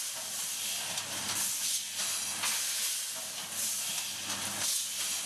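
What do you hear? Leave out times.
Quad seal bag vertical form-fill-seal packaging machine running: a steady loud hiss, strongest in the highs, broken by frequent short clicks, over a low hum.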